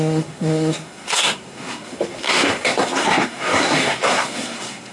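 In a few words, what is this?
camera shutter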